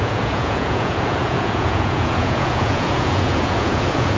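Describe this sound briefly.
A torrent of muddy floodwater rushing over and undercutting a washed-out dirt road in heavy rain, a loud, steady rushing noise.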